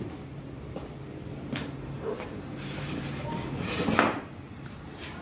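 Scattered metal knocks and clicks, the loudest about four seconds in, from tapping and working a piston pin out of the connecting rod of a Yamaha Crosser 150's single-cylinder engine. The pin is stiff to remove from lack of lubrication. A low steady hum runs underneath.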